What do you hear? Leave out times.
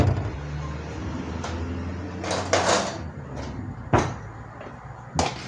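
Glass pot lid knocking against the pot and the counter as it is lifted off and set down: several sharp knocks.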